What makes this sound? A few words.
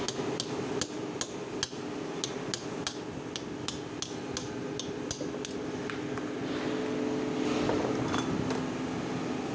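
hammer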